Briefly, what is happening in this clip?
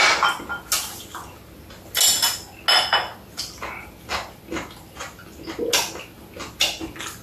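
Metal chopsticks and a spoon clicking and scraping against ceramic bowls and plates in quick irregular taps, with chewing in between.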